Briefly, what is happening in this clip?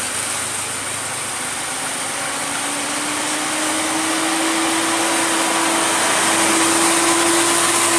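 Road traffic passing.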